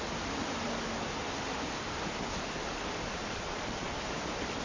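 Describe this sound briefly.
Steady rush of turbulent water pouring below the bridge.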